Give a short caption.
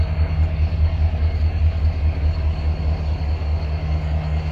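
GEC-Alsthom 6FE electric locomotive running slowly on a turntable, a steady low hum with a fast even pulse.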